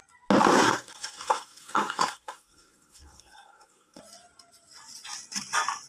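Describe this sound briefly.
Dry balls of packed yellow-brick dust crushed by hand in a tub.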